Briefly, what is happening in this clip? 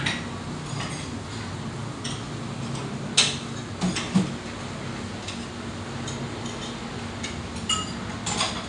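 Irregular sharp clinks and clicks of dishes and cutlery being handled, some ringing briefly, over a steady low hum.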